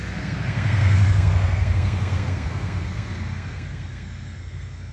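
A vehicle passing by: a low rumble with road noise that swells to a peak about a second in, then slowly fades away.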